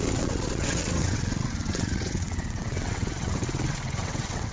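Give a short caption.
Trial motorcycle engines running at low revs, blipped up and down a few times.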